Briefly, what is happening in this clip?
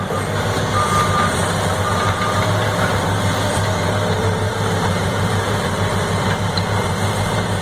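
John Deere 470G excavator's diesel engine running steadily under load as it works fill dirt.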